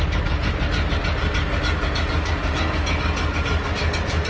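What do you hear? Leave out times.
1936 Ford pickup's 221 cubic-inch flathead V8 idling steadily, with an even pulsing exhaust beat.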